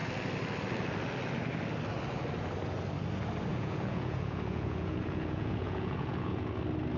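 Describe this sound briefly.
Formation of military helicopters passing low overhead, their rotors making a continuous low rapid beat with engine noise.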